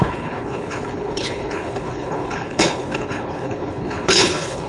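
Metal pot and kitchenware being handled on a kitchen counter: a few light clicks at the start, a knock about two and a half seconds in, and a louder clang with a short ring-out about four seconds in, over a steady low hum.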